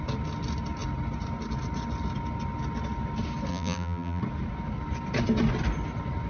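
Steady kitchen hum with a constant thin whine. About five seconds in comes a short burst of handling noise as the pike conger is shifted and gripped on the wooden cutting board.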